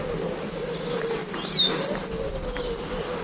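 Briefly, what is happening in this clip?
Songbirds singing high and clear: a fast run of short chirping notes.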